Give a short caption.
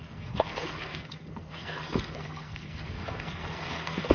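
A hooked largemouth bass splashing at the surface beside a boat.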